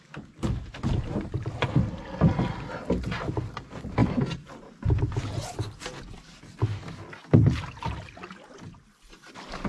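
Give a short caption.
Canoes being paddled on a slow, narrow river: irregular paddle strokes and splashes, with knocks of paddles against the hulls.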